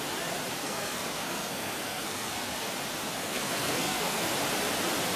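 Waterfall pouring down a face of dark rock steps into a churning pool: a steady, full rushing hiss that grows a little louder about three and a half seconds in.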